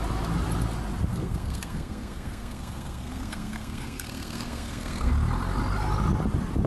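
Toyota BJ40's four-cylinder diesel engine running as the 4x4 drives along a rough rocky track, revving up about five seconds in, with a few scattered knocks.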